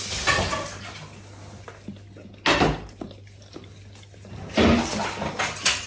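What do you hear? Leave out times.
Plastic tub on a dog's muzzle knocking and scraping against a wooden floor.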